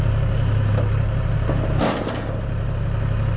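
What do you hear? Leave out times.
Diesel engine of a UNC-060 skid steer loader running steadily under hydraulic load as it lifts a log, its pitch shifting slightly now and then.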